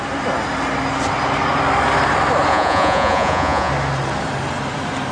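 A motor vehicle's engine running close by, growing louder over a few seconds and easing off near the end, as a vehicle passes along the street.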